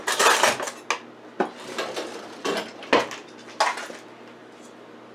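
Metal muffin tin clattering on the countertop as it is handled, a run of sharp clanks and rattles that stops about three and a half seconds in.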